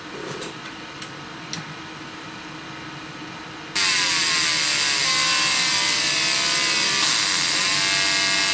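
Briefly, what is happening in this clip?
Pulsed fiber laser (20-watt MOPA) marking aluminium.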